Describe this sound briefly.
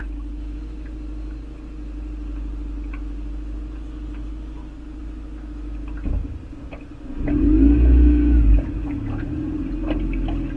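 Boat motor running steadily at a low, even hum while the boat moves slowly, with faint scattered ticks of water against the aluminum hull.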